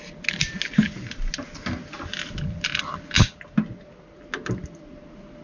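Scattered clicks and light clatter of hands handling things on a kitchen counter while a long-nosed utility lighter is readied and clicked to light a candle wick. The sharpest click comes about three and a half seconds in.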